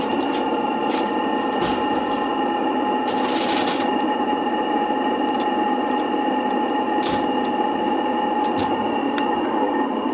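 Elec-Trak tractor's 48-volt electric motor turning the hydraulic pump, a steady whine with a hum, pressurizing the fluid while the loader lifts a 300-pound generator. A few sharp clicks and knocks are scattered through it, and it starts to fade near the end.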